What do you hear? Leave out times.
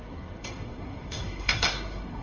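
Knife and fork clinking against a plate: a few light clicks.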